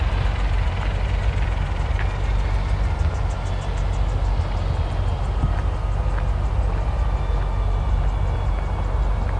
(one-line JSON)
{"title": "Old Sarum Airfield, Laverstock, UK - 023 Helicopter drone", "date": "2017-01-23 13:48:00", "latitude": "51.10", "longitude": "-1.78", "altitude": "72", "timezone": "GMT+1"}